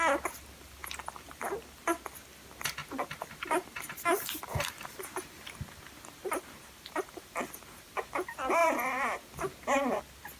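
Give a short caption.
Newborn black and tan coonhound puppies nursing: soft, scattered suckling and smacking clicks.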